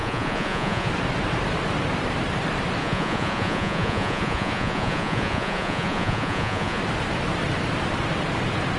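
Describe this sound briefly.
Waterfall rushing, a loud, unbroken roar of falling water.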